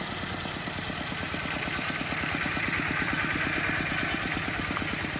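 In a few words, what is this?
walking tractor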